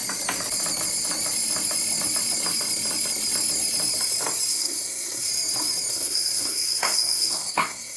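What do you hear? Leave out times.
Hobby servos of a 3D-printed quadruped robot dog.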